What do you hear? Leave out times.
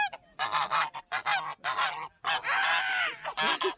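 Several domestic geese honking rapidly and continuously, calling over one another while they crowd a fence to be fed.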